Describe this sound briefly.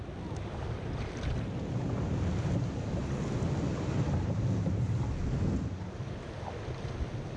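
Wind buffeting the microphone over water rushing along a kayak's hull as it is paddled through ocean swell.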